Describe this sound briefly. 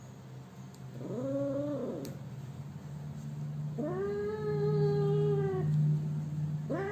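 Cat meowing over and over, about seven drawn-out cries that each rise and fall in pitch.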